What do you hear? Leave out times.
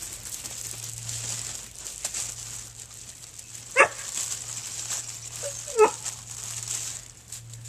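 Young puppies scrambling and scuffling over gravel.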